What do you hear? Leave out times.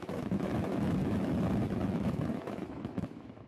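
Daytime fireworks.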